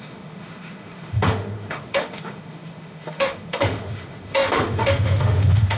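Heavy cast-iron parts clanking and knocking as a tractor engine is pushed into the transmission housing to mate the bell housing: a series of clunks, with a longer rumbling, scraping stretch about four to five and a half seconds in.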